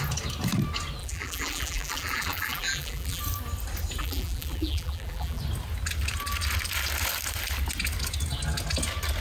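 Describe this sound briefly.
Hands pressing and rubbing seasoning, garlic and rosemary into slits in a raw beef leg: faint wet squishing and soft clicks.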